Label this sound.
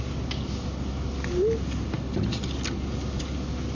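refrigerator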